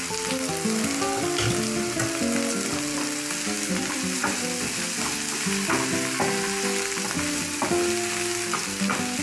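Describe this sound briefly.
Shrimp tipped into a hot aluminium frying pan of onions and garlic in olive oil, frying with a steady sizzle. A wooden spoon stirs them, knocking against the pan now and then.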